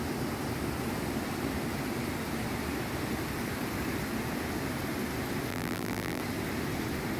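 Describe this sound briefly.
A small waterfall and rapids: water rushing over rocks in a steady, unbroken roar of noise.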